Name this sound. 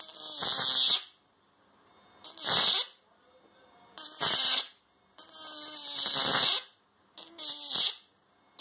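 electric arc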